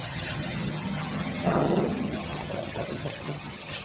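Muddy flash-flood water rushing in a torrent, a steady roar of churning water with one louder surge about halfway through.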